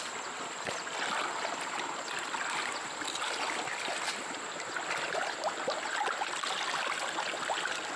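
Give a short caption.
Steady running stream water.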